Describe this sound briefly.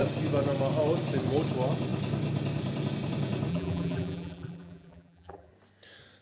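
Peugeot Kisbee scooter engine idling steadily with something rattling.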